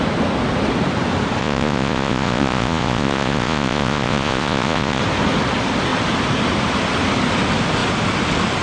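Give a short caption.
River rapids: water shooting through narrow gaps between boulders, a steady rush of whitewater.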